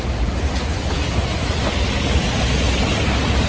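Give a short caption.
Wind rumbling on the microphone.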